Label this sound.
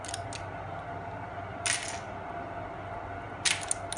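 clam shells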